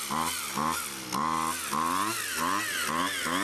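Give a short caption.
Small two-stroke string-trimmer engine running just after starting, with its air cleaner off.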